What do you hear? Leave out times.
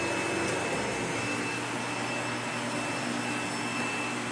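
Hoover Legacy/Duros canister vacuum cleaner running as its floor nozzle is pushed over carpet.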